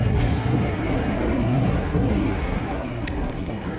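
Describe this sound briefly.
Mountain bike rolling fast over concrete ramps and floors: knobby tyre hum and rumble that wavers in pitch with speed, under a rush of noise.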